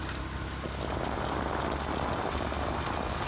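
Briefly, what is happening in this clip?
Motorbike riding on a rough road.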